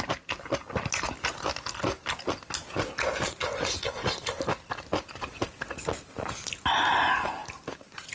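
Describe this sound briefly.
Close-miked chewing and crunching of garlic kimchi, with wet mouth clicks and smacks throughout.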